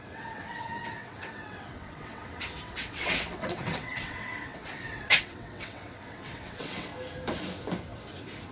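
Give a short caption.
Chickens calling: a rooster crowing and hens clucking.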